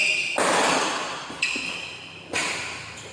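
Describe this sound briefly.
Badminton rally.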